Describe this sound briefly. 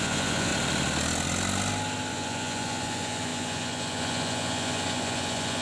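Eicher 480 tractor's diesel engine running with a loaded trolley hitched.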